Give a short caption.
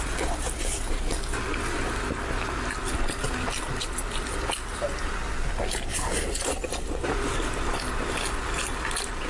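Close-miked, wet, sticky squelching and tearing as a spicy braised pork elbow is pulled apart by gloved hands, mixed with chewing and mouth sounds. Many small sharp clicks and smacks run through it without a break.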